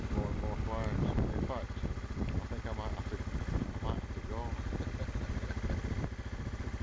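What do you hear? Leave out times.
People's voices talking over a steady, low, evenly pulsing engine hum.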